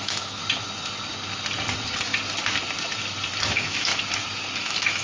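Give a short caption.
Chopped green peppers sizzling in hot oil in a frying pan, with many small pops, getting louder as they fry.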